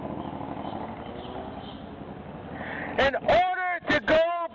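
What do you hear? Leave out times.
A man preaching in loud, shouted phrases at close range, loud enough to distort.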